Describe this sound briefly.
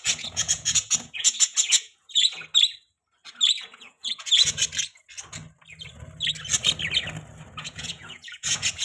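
A flock of budgerigars chattering and chirping without pause, with wing flutters as birds fly about.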